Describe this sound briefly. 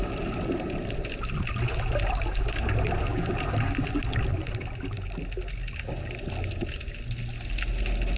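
Muffled underwater water noise heard through a submerged camera.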